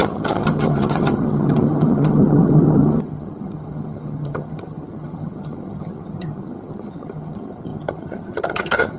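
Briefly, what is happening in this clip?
Small plastic clicks and rubbing from parts of a disassembled inkjet printer being handled.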